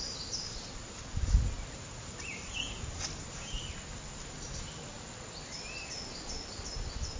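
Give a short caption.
Steady high-pitched insect drone.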